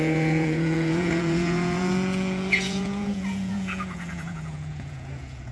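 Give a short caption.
A race car's engine revving hard on a circuit.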